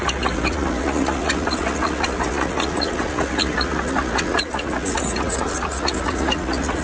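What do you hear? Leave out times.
Diesel engine of heavy earthmoving machinery running steadily under a light clatter.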